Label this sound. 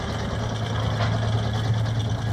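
anchor windlass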